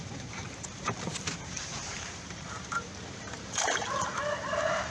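A quiet stretch of small handling clicks, then a single splash about four seconds in as a fish goes into a keep net in pond water, followed by light sloshing.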